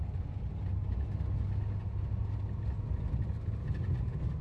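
Steady low rumble of a car's engine and tyres heard from inside the cabin while driving on a dirt track.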